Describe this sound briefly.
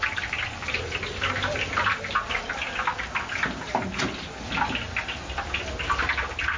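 Cauliflower pieces coated in gobi 65 batter deep-frying in a large kadai of hot oil: a dense, steady sizzle and crackle as fresh handfuls are dropped in.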